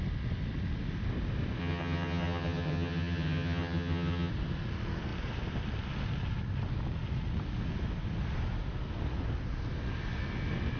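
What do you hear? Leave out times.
Motor scooter running along at cruising speed, its engine and road noise mixed with steady wind rumble on the microphone.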